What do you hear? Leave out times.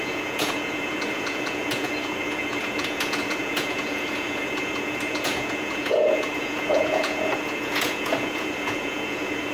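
Plastic 4x4 speedcube (a WuQue M) being turned by hand while scrambling: irregular runs of light clicks and clacks from the layers turning, over a steady background hum.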